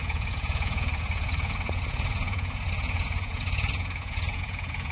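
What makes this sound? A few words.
tractor engine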